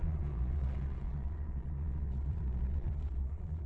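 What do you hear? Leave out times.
A car driving: a steady, loud low rumble of road and engine noise, with a few faint brief rustles over it.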